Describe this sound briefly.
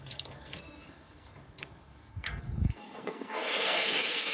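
Rubbing and scraping at the gate's toothed rack.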